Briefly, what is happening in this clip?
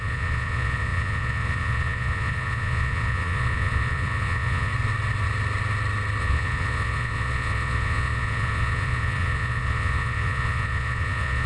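BMW K1300S inline-four motorcycle cruising at steady speed, its engine running evenly under a constant wash of road noise.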